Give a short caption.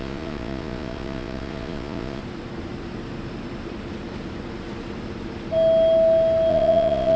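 Boat engine running steadily with a low hum.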